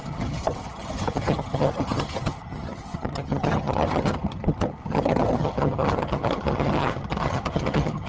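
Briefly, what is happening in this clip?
Trading cards and their clear plastic packaging handled: crinkling plastic, cards shuffled and rubbed against each other, with scattered small clicks and scrapes.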